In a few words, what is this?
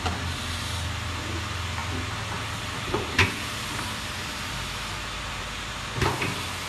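tyre changer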